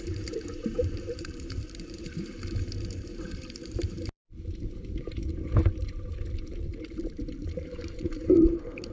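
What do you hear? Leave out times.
Muffled underwater sound from a camera below the surface: a low, murky rumble of moving water with gurgling and small clicks, in three stretches separated by two brief dropouts where the footage cuts.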